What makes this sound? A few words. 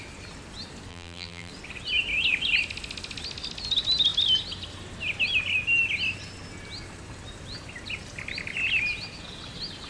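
bird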